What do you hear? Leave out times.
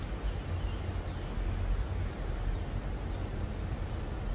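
Outdoor background noise.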